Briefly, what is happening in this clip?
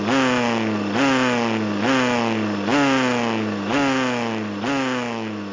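Honda NSR250R (MC21) two-stroke V-twin on a dyno.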